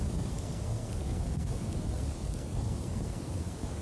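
Low, steady rumble of wind buffeting the camera microphone outdoors, with one faint tick about one and a half seconds in.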